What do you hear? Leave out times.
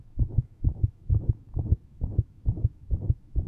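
Human heartbeat picked up through a stethoscope, beating fast with a dense run of low lub-dub thumps. The heart is recovering from a strain-and-hold pressure manoeuvre on top of heavy caffeine intake.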